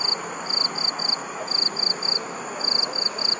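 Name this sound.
cricket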